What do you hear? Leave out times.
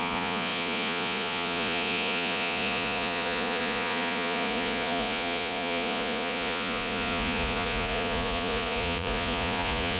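Racing go-kart engine running at high revs, a steady high-pitched buzz that rises and dips only slightly.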